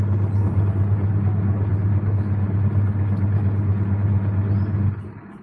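Washing machine wash motor running with a steady low hum as it turns the pulsator. It winds down about five seconds in, as the mechanical timer stops it before it reverses direction.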